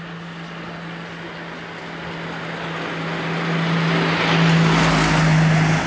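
A car driving past along the road: its engine and tyre noise grow louder, peak about four and a half seconds in, then begin to fade.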